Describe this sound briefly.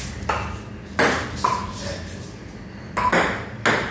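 Table tennis ball being hit back and forth in rallies.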